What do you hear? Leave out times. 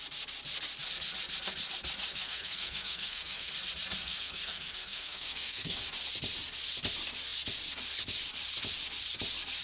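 Wooden furniture surface being hand-sanded with a sheet of sandpaper under the fingers.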